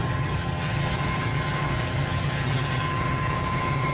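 Alternator test bench running, its drive spinning the mounted alternator at a steady speed: a constant low hum with a thin, steady high whine over it.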